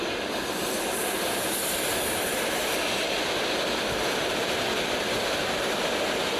ул. Сакко и Ванцетти, Королёв, Московская обл., Россия - Another two suburban electric trains
Binaural recorded with Zoom H2n and Roland CS-10EM headphones
Центральный федеральный округ, Россия, 23 July 2021